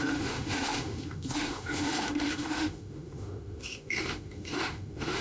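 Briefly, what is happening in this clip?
Chewing and crunching of Pringles Scorchin' cheddar stacked potato chips, which are a little stale. There is a run of irregular crunches.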